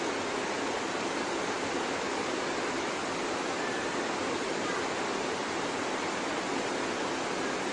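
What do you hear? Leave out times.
Steady rushing of a rocky river's rapids, an even, unbroken hiss of white water that starts abruptly a moment in.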